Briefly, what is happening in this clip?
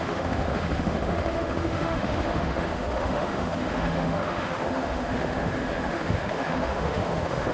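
Bell JetRanger helicopter hovering close by, its turbine engine and rotor running steadily and growing louder.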